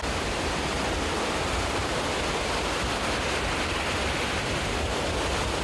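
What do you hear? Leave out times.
Rough sea surf breaking on a beach, a steady roar that swells and ebbs as the waves come in, with wind rumbling on the microphone.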